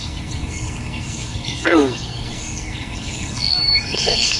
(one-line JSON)
{"title": "Taylor Creek Trail, Toronto, ON, Canada - Taylor Creek Frogs", "date": "2018-05-27 05:15:00", "description": "Recorded by a small swampy area on the opposite side of the recreational path next to Massey Creek in the Taylor Creek park system, in East York, Toronto, Ontario, Canada. This is an excerpt from a 75 minute recording of the dawn chorus on this date.", "latitude": "43.70", "longitude": "-79.31", "altitude": "105", "timezone": "America/Toronto"}